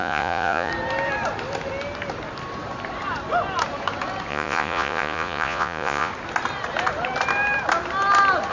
Frankrijklei, Antwerpen, Belgium - Antwerp Night Marathon
This is a continuous recording of the crowds cheering on the runners of the Antwerp Night Marathon, and some of the honking of frustrated car drivers stuck in a traffic jam on the other side of the street. I used a Sony PCM-D100 for this and exported with minimal processing.
Vlaanderen, België / Belgique / Belgien, 11 September